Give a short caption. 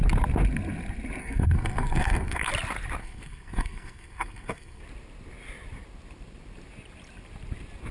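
Seawater sloshing and splashing against a camera at the water surface, with muffled knocks and gurgles as it dips under.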